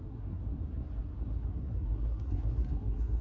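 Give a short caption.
A car driving, heard as a steady low road-and-engine rumble, with a few faint clicks.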